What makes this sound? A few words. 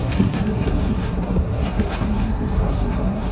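boat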